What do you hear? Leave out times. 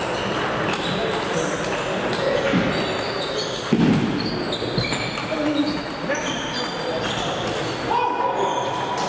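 Table tennis balls being struck back and forth in rallies: a steady scatter of short, high, pinging ticks of ball on bat and table from this and neighbouring tables. This plays under a murmur of voices in a large hall.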